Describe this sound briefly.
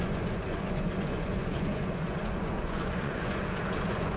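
Steady wind and road rumble on a handlebar-mounted GoPro's microphone while cycling.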